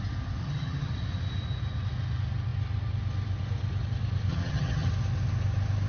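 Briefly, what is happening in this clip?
A pair of CSX diesel locomotives moving past at low speed, their engines running with a steady low drone and a faint higher whine.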